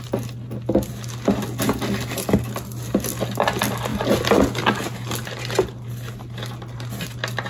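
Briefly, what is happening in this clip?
Hands sorting through a tangle of costume jewelry chains and beads, giving scattered clinks and rattles.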